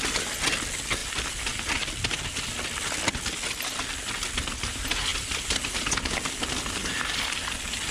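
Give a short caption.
Mountain bike descending a loose, rocky trail: tyres crunching over stones, with many quick sharp clicks and rattles from the bike, over a steady low rumble on the chin-mounted action camera.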